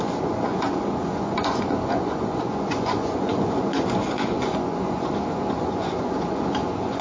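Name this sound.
radio knob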